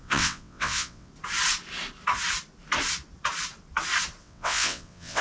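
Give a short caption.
Sawdust being brushed off the face of a freshly sawn hardwood board.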